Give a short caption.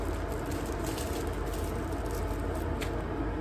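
A steady low rumble throughout, with faint crinkles of a plastic zip bag being handled.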